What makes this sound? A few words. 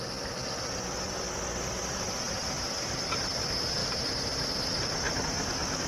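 tractor engine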